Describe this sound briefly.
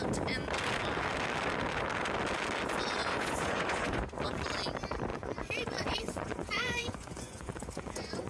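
Car tyres rolling over a gravel road.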